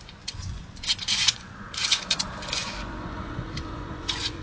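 Wooden chopsticks clicking and scraping as they flake apart grilled fish on aluminium foil in a pan, in several short bursts. A faint steady hum comes in about three seconds in.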